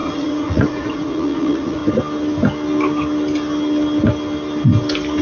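Five or so faint, short clicks at uneven intervals over a steady low electrical hum.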